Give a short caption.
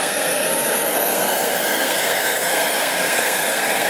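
JetCat SPT 10 turboprop turbine of a giant-scale Skymaster PC-21 model plane, running loud and steady with a high turbine whine and propeller noise as the plane taxis.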